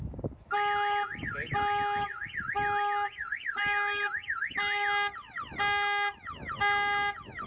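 Excalibur 1660 aftermarket car alarm set off in panic mode on a GMC Sierra pickup. Its siren warbles up and down, then switches to rapid falling chirps about four and a half seconds in. Over it a steady honking tone, most likely the truck's horn, pulses about once a second.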